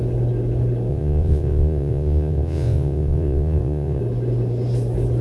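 Room tone with no speech: a steady low hum.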